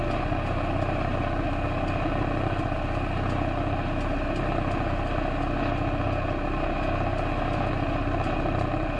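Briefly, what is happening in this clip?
Tractor engine running steadily as it pulls and drives a four-basket rotary hay tedder working through cut hay.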